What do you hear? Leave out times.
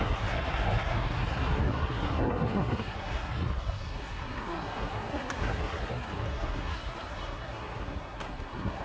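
Heavy wind buffeting the microphone over a steady rush of sea water.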